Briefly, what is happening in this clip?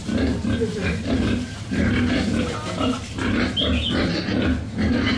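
A pen of young pigs grunting, many short calls in quick succession.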